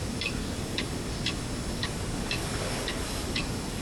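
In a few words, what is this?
clock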